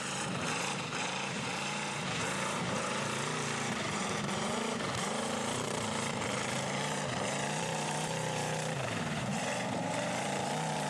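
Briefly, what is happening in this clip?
Mud truck engines. First a lifted mega truck on tractor tires runs with a steady, loud engine note. After a quieter stretch, a mud truck's engine revs hard, its pitch rising and falling again and again as it drives through the mud pit.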